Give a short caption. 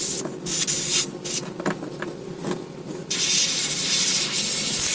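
Gravity-feed airbrush spraying paint, its hiss starting and stopping in short spurts.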